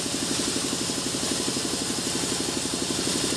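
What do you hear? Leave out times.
Band sawmill running steadily, its blade sawing lengthwise through a mahogany log: a constant motor drone under the high hiss of the cut.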